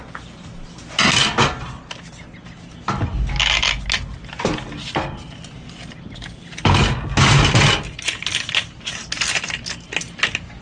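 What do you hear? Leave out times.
Irregular metallic clinks, clatter and knocks of tools being handled and set down on a steel breaker-panel cover, with a cordless angle grinder and its cutting disc being handled while the grinder is switched off.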